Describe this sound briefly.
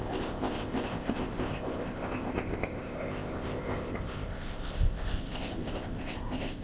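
The Coffee Pot steam railcar (Steam Motor Coach No.1) working uphill, its exhaust beating rapidly and its wheels running over the rail joints.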